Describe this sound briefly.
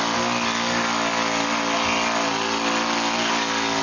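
Makita chainsaw running at steady high speed, cutting through wooden floorboards.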